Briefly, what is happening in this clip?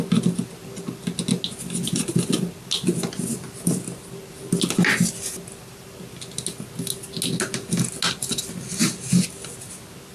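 Small clicks and scratches of hands and a small screwdriver working wires into the plastic switch of a Bosch GWS 7-125 angle grinder.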